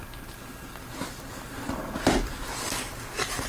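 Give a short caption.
Cardboard box being handled and opened.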